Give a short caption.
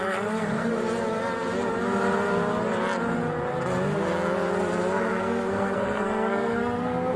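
Red Bull Global Rallycross cars with turbocharged four-cylinder engines racing past at full throttle. The engine notes climb steadily and drop sharply at each upshift, several times over, as the cars accelerate through the gears.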